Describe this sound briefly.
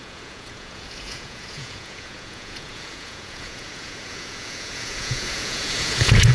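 Whitewater rushing around a kayak running a rapid, with paddle strokes and water splashing against the boat.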